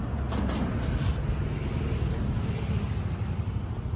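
Steady road traffic noise, a low rumble, with a few faint knocks about half a second in.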